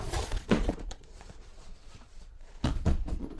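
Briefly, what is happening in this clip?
A cardboard shipping box being tipped up and emptied, the smaller boxes inside sliding and thudding out onto a table: a series of knocks and bumps with cardboard rustling between them.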